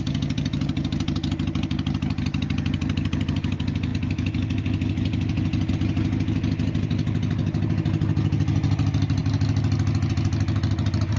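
Harley-Davidson Sportster 883's air-cooled V-twin engine running steadily at idle.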